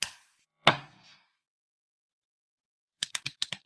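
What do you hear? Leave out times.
Plastic toy bricks clicking together: two separate clacks.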